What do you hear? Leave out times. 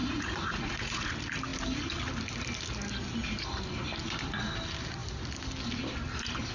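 Close-miked chewing and biting of fried perch, with scattered sharp crunches and mouth clicks.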